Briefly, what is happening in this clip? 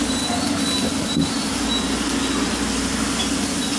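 Steady hum and hiss of a lit gas stove burner heating an empty aluminium kadai.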